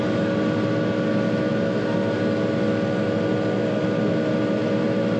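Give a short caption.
Tractor engine running steadily under load, heard from inside the cab while pulling a seed drill across the field.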